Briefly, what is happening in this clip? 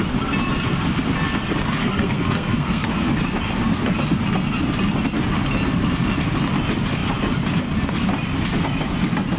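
Railway passenger coaches rolling past at close range: a steady heavy rumble of wheels on rails with clickety-clack over the rail joints.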